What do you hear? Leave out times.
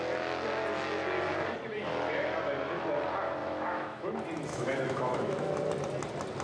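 A pair of twin-cylinder drag motorcycles launching and accelerating hard down the strip, the engine note climbing several times as they shift.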